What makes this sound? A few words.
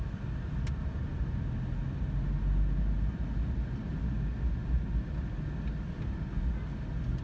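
car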